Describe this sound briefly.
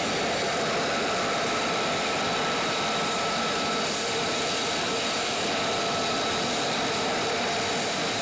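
F-35A Lightning II's Pratt & Whitney F135 turbofan engine idling on the ground: a steady rush of jet noise with constant high whining tones from the turbine.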